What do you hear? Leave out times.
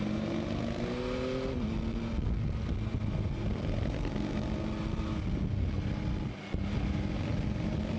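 Yamaha MT-09 SP's three-cylinder engine pulling hard on the road, its pitch repeatedly rising under acceleration and falling again, with wind noise underneath.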